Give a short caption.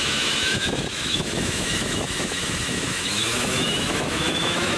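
Vulcan Mantis multirotor's electric motors and propellers buzzing, picked up by the camera it carries, with high whines gliding up and down as it manoeuvres.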